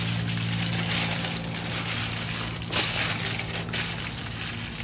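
Aluminium foil being pulled off and crumpled by hand, a continuous crinkling with a few sharper crackles, over a steady low hum.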